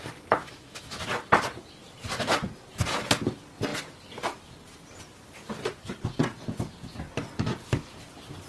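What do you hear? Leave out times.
Dough being divided and handled by hand on a wooden table, with a plastic dough scraper: a string of soft knocks, taps and rubs.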